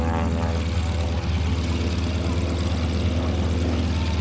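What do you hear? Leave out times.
North American SNJ-6 Texan's nine-cylinder Pratt & Whitney R-1340 radial engine and propeller running steadily through aerobatics.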